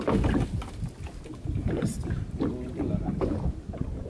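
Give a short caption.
A wire-mesh fish pot with a wooden stick frame knocking and rattling as it is gripped and shifted on a boat.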